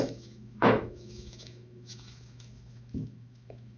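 Sharp metal knocks from handling a flexible pin-clamping fixture with stainless steel pins, its pins locked. There are two loud knocks with a short ring, about three-quarters of a second apart, then a fainter knock about three seconds in.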